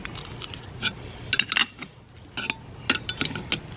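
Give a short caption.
Adjustable wrench clinking on the steel nut of a Simpson Strong-Bolt 2 wedge anchor as the nut is tightened down on a galvanized angle bracket set in concrete. Irregular metallic clicks.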